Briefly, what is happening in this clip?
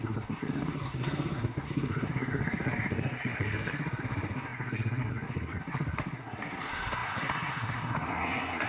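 An engine running close by with a fast, even pulse.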